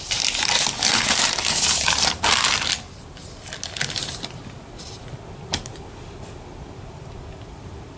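Packaging being crinkled and torn as a box is unwrapped, busy for about three seconds. Then come a few fainter rustles and a single sharp click about midway.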